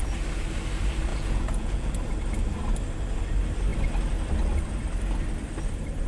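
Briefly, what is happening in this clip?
A vehicle driving slowly along a rough dirt track, heard from inside the cab: a steady low rumble of engine and tyres, with small rattles and knocks from the bumpy ground.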